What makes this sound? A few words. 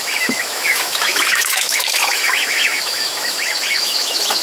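water splashing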